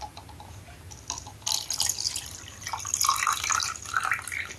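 Water poured from a mug into a jar already holding water, faint splashing and dripping starting about one and a half seconds in: the jar being topped up so the doll is fully covered for its colour reveal.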